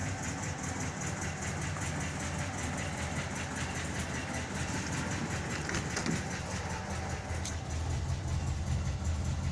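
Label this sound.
van engine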